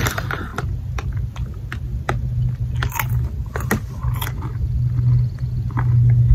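A person chewing sprinkle-coated popcorn balls with the mouth closed: soft, scattered crunches and clicks. Just at the start, a plastic snack bag crinkles briefly as a hand pulls a piece out.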